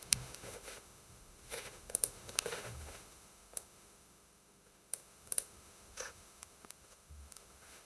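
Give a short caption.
Irregular small clicks and scratching from hands working a laptop, quiet overall, with a faint steady high tone underneath.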